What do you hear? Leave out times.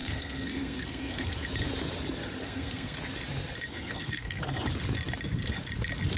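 Mountain bike rattling and clattering down a rocky trail, chain, frame and tyres knocking over the rocks in a dense, continuous stream of knocks.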